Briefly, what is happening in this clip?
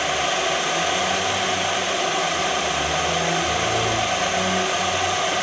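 Steady hiss with a low hum that wavers in pitch.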